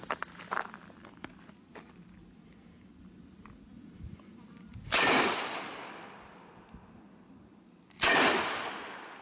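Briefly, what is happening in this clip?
Small metallic clicks and rattles as .38 Special cartridges are loaded into the cylinder of a Dan Wesson 715 .357 Magnum revolver.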